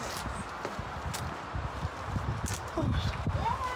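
Soft scuffs and a few sharp taps of a climber's shoes and hands on granite over a low rumble, with a spectator's voice saying "Oh" near the end.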